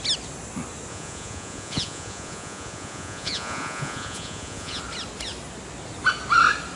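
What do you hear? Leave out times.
Crows cawing in three short runs of calls.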